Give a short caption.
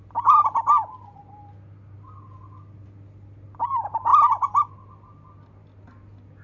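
Zebra dove (perkutut) cooing.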